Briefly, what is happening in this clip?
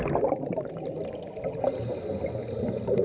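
Scuba diver breathing through a regulator underwater.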